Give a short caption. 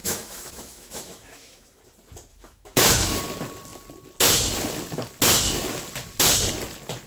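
5.45 mm AK-205 short-barrelled rifle firing 7N6 rounds through a BRT gas-relief muzzle can: a string of loud shots, each ringing on in the enclosed room.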